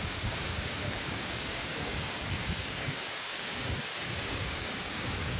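Waterfall: a steady rush of falling and splashing water, loud enough to drown a speaking voice.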